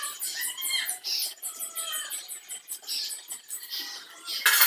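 Close-up eating sounds of a person chewing a mouthful of rice and curry eaten by hand: small wet smacks and squelches of the lips and mouth, with a louder short rush of noise near the end.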